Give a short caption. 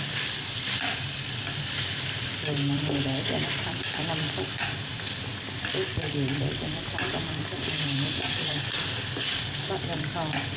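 Marinated catfish pieces sizzling in an aluminium pot as they are turned with chopsticks, the chopsticks clicking sharply against the metal pot at irregular moments. The fish is being seared in its marinade of fish sauce and sugar before water is added for braising.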